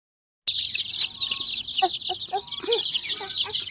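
A flock of young chicks cheeping nonstop, many high, short peeps overlapping into a continuous chorus that starts about half a second in.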